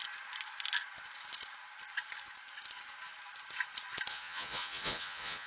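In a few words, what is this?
projector parts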